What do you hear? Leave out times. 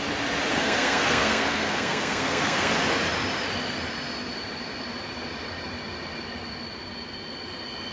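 PKP Intercity passenger coaches rolling past along a platform, wheels rumbling on the rails.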